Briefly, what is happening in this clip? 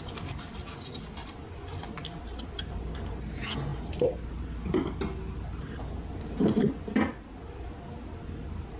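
Plastic clicks and rattles of ignition coils and their electrical connectors being unclipped and handled on a Volkswagen 1.4 L turbo engine.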